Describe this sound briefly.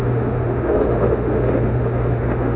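A steady low rumble and hum, with a few light clicks and knocks scattered through it.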